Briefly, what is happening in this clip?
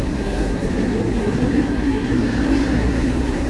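Parallel-twin sport motorcycle engine running under way, heard from on board with heavy wind rumble on the microphone.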